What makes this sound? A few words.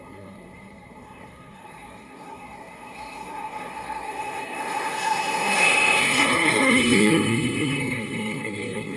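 car engine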